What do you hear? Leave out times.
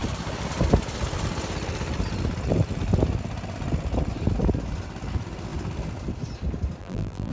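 Go-kart engine running on a track at a distance, heard under a steady rushing noise with scattered low thumps.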